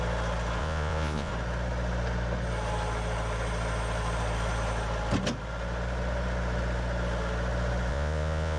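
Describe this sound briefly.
Bobcat 751 skid steer's four-cylinder diesel engine running steadily.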